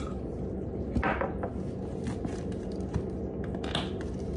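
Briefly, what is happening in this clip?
A handful of sharp clicks and knocks as spice shakers and their lids are handled and set down on a tile countertop.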